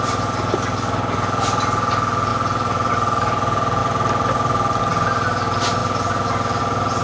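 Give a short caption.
Cabinet-type shop air compressor running with a steady hum.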